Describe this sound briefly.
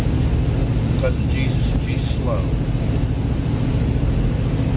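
Steady low rumble of a vehicle engine running, heard from inside the cabin, with brief snatches of a voice a few times.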